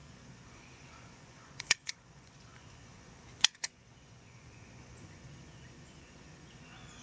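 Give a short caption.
Scissors snipping cayenne pepper stems: a few sharp clicks, two of them close together, over a steady low outdoor hiss.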